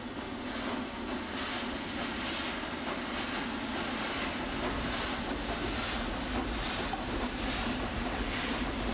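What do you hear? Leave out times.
Pakistan Railways HG/S class 2-8-0 broad-gauge steam locomotive working a freight train, its exhaust beating steadily and growing louder as it approaches.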